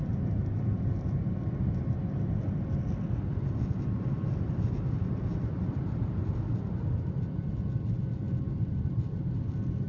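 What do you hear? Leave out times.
Jet airliner's engines at takeoff thrust, heard from inside the cabin over the wing: a loud, steady low rumble through the takeoff roll and lift-off.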